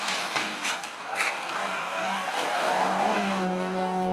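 Rally car sliding past on gravel, its engine running hard at high revs over heavy tyre and gravel noise. A few sharp cracks come in the first second and a half.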